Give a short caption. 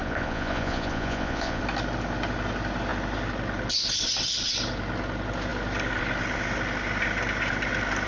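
Humidifier running with a loud, steady hum.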